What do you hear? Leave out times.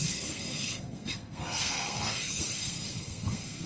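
Coaches of the Argo Parahyangan passenger train passing close by: a continuous rumble of steel wheels on rail, broken again and again by high-pitched bursts of hiss and squeal.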